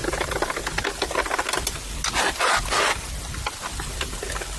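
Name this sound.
metal chassis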